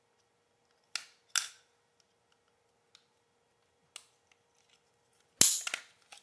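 Sharp plastic clicks and snaps as the safety plug assembly of a Hyundai Sonata Hybrid is forced apart by hand to get the 120-amp fuse out. Two snaps come early, then a few light clicks, and the loudest rapid cluster of snaps comes about five and a half seconds in.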